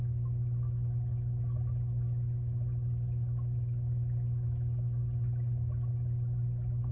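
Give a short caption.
Aquarium filter running, heard from inside the water of a 55-gallon tank: a steady low motor hum with faint water movement over it.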